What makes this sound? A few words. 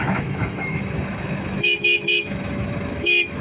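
vehicle horn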